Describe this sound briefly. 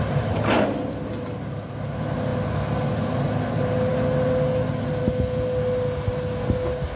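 Hitachi 210 hydraulic excavator running under load as its bucket digs into a soil bank.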